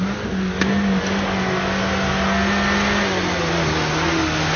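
Lada Niva's four-cylinder engine held at high revs as the car ploughs through deep mud. The engine note rises just after the start, holds steady, and eases slightly about three seconds in. Two short clicks come about a second in.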